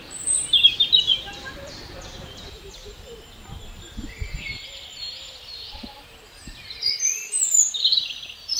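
Wild birds chirping and singing in short high phrases, coming in three bouts: at the start, about three and a half seconds in, and near the end, over faint outdoor background noise.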